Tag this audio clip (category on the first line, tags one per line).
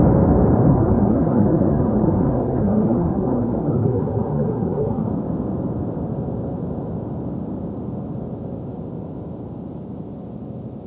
Sound effects > Other mechanisms, engines, machines
scare
startle
stinger